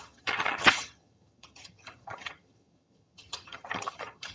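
Paper rustling and soft handling noise from a picture book being turned around and opened, with short bursts about half a second to a second in and again near the end.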